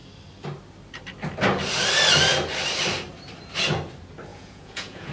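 Cordless drill-driver running, driving a screw into the metal top rail of a shower enclosure: one run of about a second and a half with a whine that bends in pitch, then a short burst about three and a half seconds in. A few light knocks come before it.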